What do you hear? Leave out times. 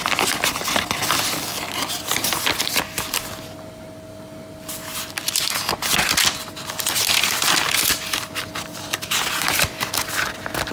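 Pages of a thick handmade paper junk journal turned by hand.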